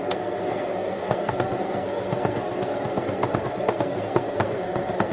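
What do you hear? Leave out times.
A cleaver chopping rapidly on a wooden chopping block, mincing garlic, over a steady background hum.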